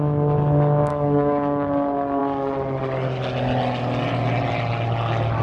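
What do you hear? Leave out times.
Extra 330 SC aerobatic plane's six-cylinder piston engine and propeller running hard as it flies past.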